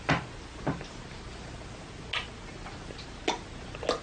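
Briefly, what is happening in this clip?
A series of short, sharp kissing smacks of the lips, about seven, unevenly spaced, the first the loudest.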